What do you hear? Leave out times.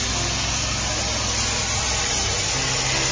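Engine-driven high-pressure drain jetter running steadily, its engine humming under the hiss of water jetting from the nozzle.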